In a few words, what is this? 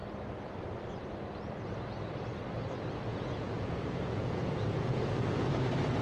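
freight train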